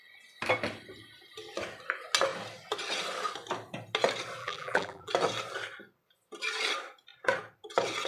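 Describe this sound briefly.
A metal spoon scraping and stirring chunks of mutton in a metal pressure cooker. Scattered clicks come first.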